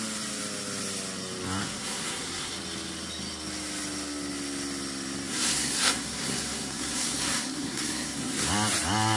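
Small engine of a mini rice thresher running steadily in the paddy, its pitch dipping and then rising sharply near the end as it is revved. Brief rustles of rice straw being gathered by hand come through a couple of times.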